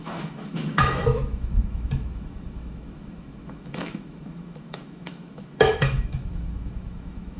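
Kitchen clatter: utensils knocking and scraping against a baking dish, with two louder knocks about half a second in and about five and a half seconds in, and lighter clicks between.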